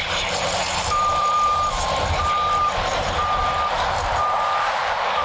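Heavy equipment's reversing alarm beeping about once a second, each beep about half a second long, starting about half a second in. A second, slightly lower-pitched beeper sounds now and then between the beeps. Steady machine noise runs underneath.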